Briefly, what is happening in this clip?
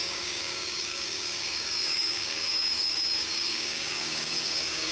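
JR Forza 450 electric RC helicopter hovering: a steady high-pitched whine from its brushless motor over the hum of the spinning rotor, run at a low head speed.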